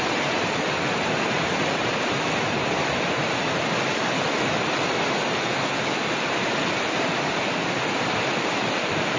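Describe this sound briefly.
Heavy rain pouring down on paving and garden plants, a steady, dense hiss with no breaks.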